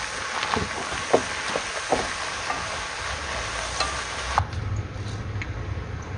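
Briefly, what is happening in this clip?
Food sizzling in a pot on a camping stove, with a spoon clicking against the pot as it is stirred.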